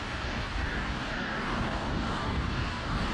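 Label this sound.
street traffic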